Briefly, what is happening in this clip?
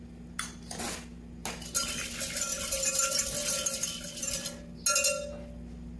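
A wire whisk beating lime juice with salt and pepper in a glass measuring jug.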